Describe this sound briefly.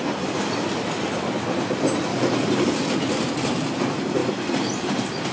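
Freight train's container wagons rolling past close by, steel wheels clattering over the rail joints with scattered sharp clicks, at a steady level.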